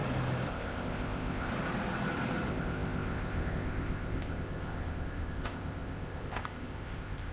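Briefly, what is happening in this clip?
Versatile loader tractor's diesel engine running steadily as the tractor is driven.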